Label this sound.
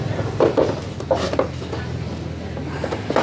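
induction cooker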